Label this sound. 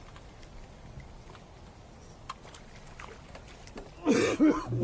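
fish splash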